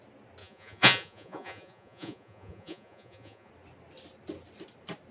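Tarot cards being handled and laid down on a wooden table: a string of short slaps and taps, the loudest about half a second in.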